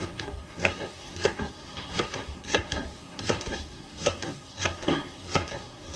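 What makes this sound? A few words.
knife chopping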